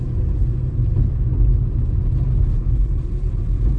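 A car driving along: a steady low rumble of engine and road noise, with no sudden events.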